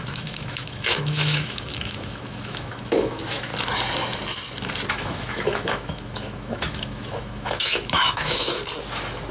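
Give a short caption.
Close-miked slurping, sucking and chewing as razor clams are sucked out of their shells and eaten. The sounds come in irregular wet bursts.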